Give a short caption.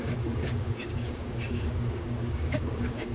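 Plastic wide-tooth comb scratching through hair in short, irregular strokes.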